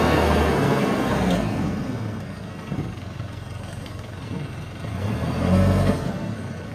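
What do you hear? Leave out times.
Hino Dutro 300 dump truck's diesel engine revved and held high while the hydraulic tipper raises the loaded bed.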